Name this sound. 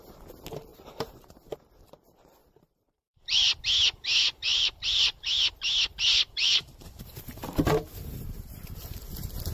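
fox caller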